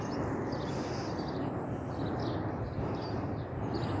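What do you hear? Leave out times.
Birds chirping and singing in short scattered phrases over a steady low outdoor rumble.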